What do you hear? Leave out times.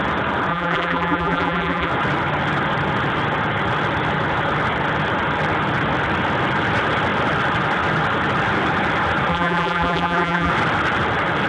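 Porsche 944 Turbo S's turbocharged four-cylinder engine accelerating through the gears.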